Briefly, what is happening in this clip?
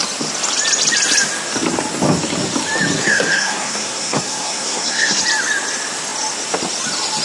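Outdoor ambience.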